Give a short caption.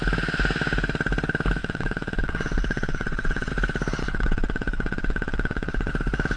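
Yamaha off-road motorcycle engine running steadily at low revs.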